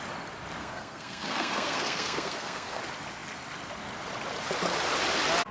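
Water splashing and washing, with wind buffeting the microphone. It gets louder about one and a half seconds in and cuts off abruptly near the end, giving way to a quieter steady noise.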